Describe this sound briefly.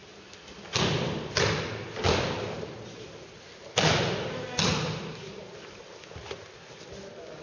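Aikidoka landing breakfalls on tatami mats.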